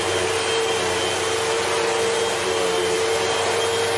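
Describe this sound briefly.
Bagless upright vacuum cleaner running steadily as it is pushed back and forth over a woven runner rug: a constant motor tone over the rush of suction air, swelling and easing slightly with the strokes.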